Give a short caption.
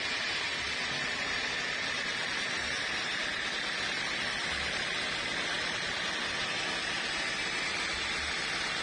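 Band sawmill blade cutting lengthwise through a waru gombong log.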